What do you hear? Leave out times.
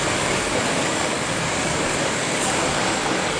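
Steady mechanical noise of a running Swiss roll production line: conveyors and rolling machinery in a factory hall.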